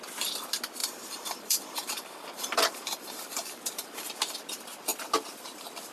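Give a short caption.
Irregular clicks, taps and knocks of boat stand parts being handled and fitted together.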